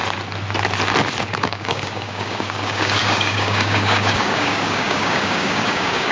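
A bag of hickory wood chips crinkling as it is handled and opened, then the chips pouring out into the electric smoker's chip pan in a steady dense patter for the rest of the time.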